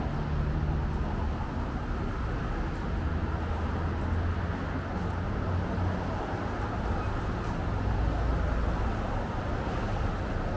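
Steady street traffic rumble from passing cars, with no single event standing out. It cuts off abruptly at the end.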